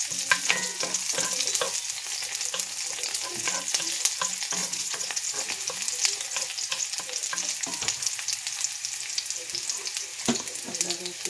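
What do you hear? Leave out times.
Garlic, onion and green onion sizzling and crackling in hot oil in a cast-iron skillet, stirred with a wooden spatula.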